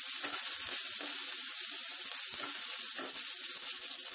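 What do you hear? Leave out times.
Chopped onion and tomato sizzling steadily in hot oil in a nonstick frying pan. A wooden spatula stirring them makes a few light scrapes and taps.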